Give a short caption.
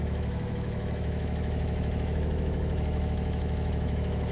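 Yanmar B37 mini excavator's diesel engine running.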